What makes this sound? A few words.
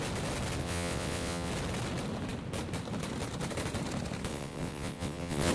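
firecrackers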